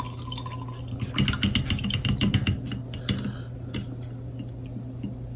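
The last of the birch polypore vodka trickling through a mesh strainer into a glass mason jar, then a quick run of clicks and clinks about a second in as the tipped jar and the soaked mushroom pieces knock against the strainer and glass, with a few scattered knocks after.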